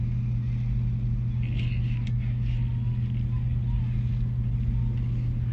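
Steady low hum under a pause in the commentary, with faint voices about one and a half seconds in.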